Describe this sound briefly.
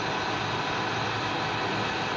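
Metal lathe running at a slow spindle speed on fine power feed while a drill, ground back on one flute to cut oversize, bores into a grade 5 (6Al4V) titanium bar; a steady machine hum with faint steady tones. The slow speed and feed keep the heat down in the titanium.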